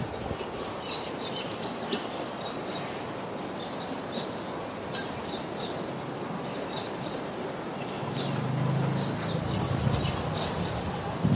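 Outdoor ambience with many short, high bird chirps scattered throughout over a steady background hiss. A low hum swells for a couple of seconds past the middle, and a few knocks come near the end.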